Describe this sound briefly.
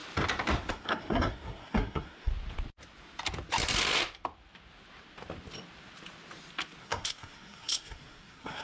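Sharp metal clicks and clinks of a bolt and tools being handled at the transmission mount.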